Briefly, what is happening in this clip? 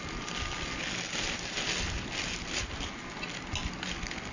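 A dog chewing food.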